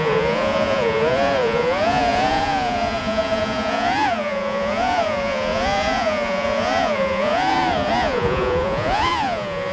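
FPV racing quadcopter's motors whining, the pitch swinging up and down about once a second as the throttle is worked.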